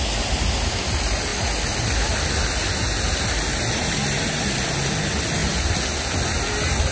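Steady rushing splash of a fountain's tall water jet falling back into its basin, with an uneven low rumble underneath.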